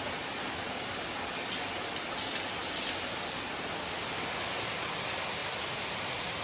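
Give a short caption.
Steady rush of falling water from a small waterfall beside an open-air hot spring bath, with the bath's hot spring inflow pouring in.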